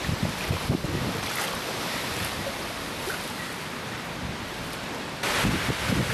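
Hurricane wind rushing steadily, then gusting and buffeting the microphone about five and a half seconds in.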